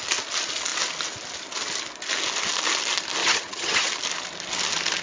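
Clear plastic packaging crinkling and crackling continuously as hands handle and unwrap it, loudness rising and falling with the handling.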